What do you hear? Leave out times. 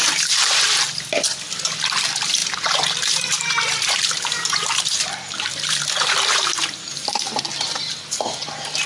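Water splashing and sloshing in a steel bowl as pieces of raw fish are rubbed and rinsed by hand, in irregular bursts.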